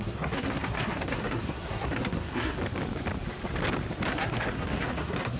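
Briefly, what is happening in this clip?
Loud, gusty wind buffeting the microphone of a camera riding on a mountain bike speeding downhill, with rattling of the bike over the road surface.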